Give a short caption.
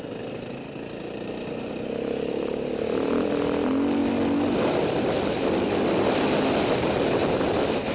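Enduro dirt bike engine running on a dirt track, its pitch rising and falling with throttle and gear changes.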